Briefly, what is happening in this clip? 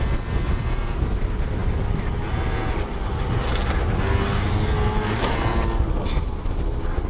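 Small Yamaha automatic scooter engine running hard at high revs, nearly at its rev limiter during a wheelie, with wind buffeting the microphone.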